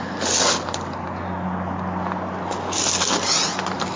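Two short scraping rustles close to the microphone, one about half a second in and a longer one around three seconds in, with a single sharp click between them: handling noise as the camera is brought down to the tyre tread.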